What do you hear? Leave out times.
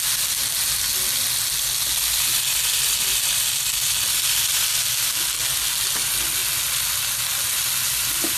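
Prawns frying in hot oil and curry paste in a wok, a steady loud sizzle, with a wooden spatula stirring and scraping.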